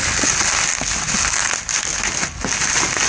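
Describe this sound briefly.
Bubble wrap crinkling and crackling as hands handle it and pull it off a cardboard box, with many irregular sharp crackles throughout.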